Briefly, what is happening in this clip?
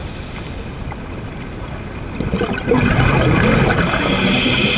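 A scuba diver breathing through a regulator underwater.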